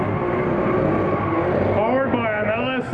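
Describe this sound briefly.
Drift cars sliding sideways with tyres squealing and engines revving hard. The pitch wavers up and down.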